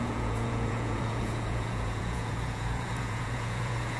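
Truck engine idling: a steady low hum with an even noise underneath.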